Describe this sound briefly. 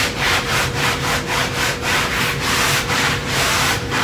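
Scrubbing a wall by hand.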